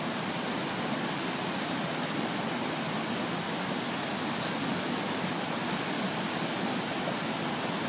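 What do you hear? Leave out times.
Water rushing through open dam floodgates and spilling over the spillway: a steady, unbroken noise of heavy white water.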